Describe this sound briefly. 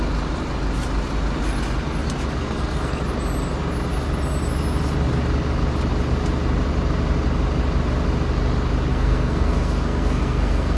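Car engine and road noise from a car moving slowly in stop-and-go city traffic, a steady low rumble.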